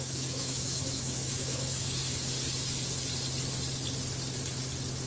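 Sliced onions sizzling steadily in hot oil in a steel pot while being stirred with a wooden spoon, over a steady low hum.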